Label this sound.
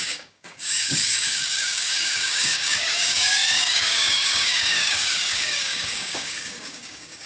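robotic arm motor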